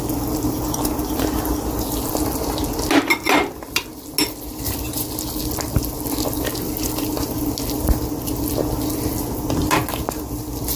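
A metal spoon knocking and scraping against a cooking pot in a few sharp clicks, two close together about three seconds in, as ground walnuts are stirred into a simmering stew, over a steady low hum.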